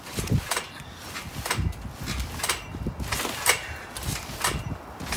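Trampoline bouncing: rhythmic thuds and creaks from the mat with each landing, about one bounce a second.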